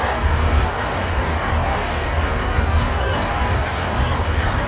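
Diesel locomotives idling in a rail yard: a steady low rumble with no change.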